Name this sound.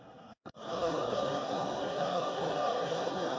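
air tool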